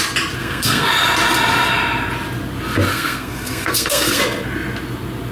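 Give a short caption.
Metal kitchen tongs clinking and rattling against an air fryer basket.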